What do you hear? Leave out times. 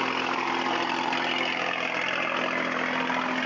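Wooden riverboat's engine running at a steady speed, one constant drone that never changes, under a steady rushing noise.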